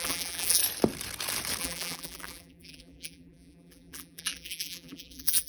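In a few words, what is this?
plastic bag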